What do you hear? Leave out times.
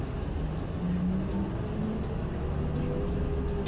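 Running sound from inside a Mitsubishi Fuso Aero Star diesel city bus.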